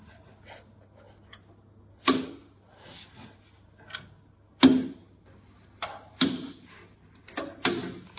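A series of sharp clicks and knocks, about six, the loudest about four and a half seconds in, as hands work the spring-loaded pinch roller levers and the media at the printer's rear feed, over a faint steady low hum.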